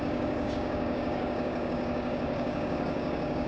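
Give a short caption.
Solaris Urbino 15 city bus engine idling steadily at constant speed, heard from inside the passenger cabin.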